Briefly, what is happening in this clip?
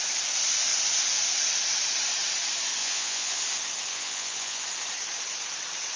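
River rapids rushing steadily.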